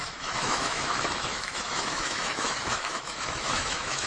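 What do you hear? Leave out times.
Paper packing wrap rustling and crinkling right against the microphone as a fingerboard bench is unwrapped, a steady rustle full of small crackles.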